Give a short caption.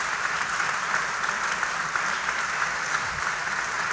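A congregation applauding steadily, a dense wash of many hands clapping.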